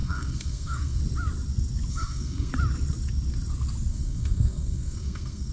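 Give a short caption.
A bird calling.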